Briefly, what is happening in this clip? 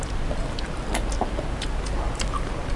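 People chewing fresh fruit: scattered small, irregular mouth clicks and smacks at a low level.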